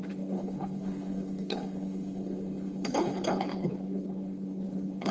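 Light clicks and knocks of small parts being handled on a wooden tabletop, laser-cut plywood plates and steel screws and nuts, with a brief metallic clink about three seconds in and two more knocks near the end. A steady low hum runs underneath.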